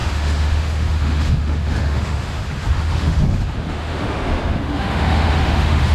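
Small waves washing onto a sandy beach, swelling twice, with wind rumbling on the microphone underneath.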